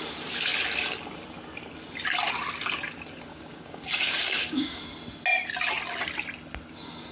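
Water pouring from a jug into a steel tumbler and the tumbler being emptied into an aluminium cooking pot, in about five splashing pours roughly every second and a half. A sharp knock comes about halfway through.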